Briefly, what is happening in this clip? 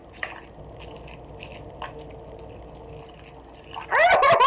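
Soft slurping and chewing of extra-spicy instant ramen noodles, with a few light clicks of a fork.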